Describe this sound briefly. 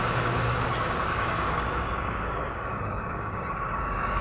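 A bus's diesel engine and road noise heard from inside the cabin, running steadily while the bus drives along a winding road.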